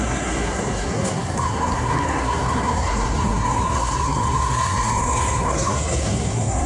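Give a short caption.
Bajaj Discover 150F motorcycle's single-cylinder engine running as the bike rides along, with air rushing over the phone microphone.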